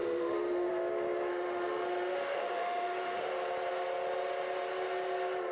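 Whistle of a C58 steam locomotive giving one long blast of several notes at once, rising a little in pitch as it opens, then held steady for about six seconds before cutting off sharply: the departure signal as the train is about to pull out of the station. Heard from inside a coach behind the engine.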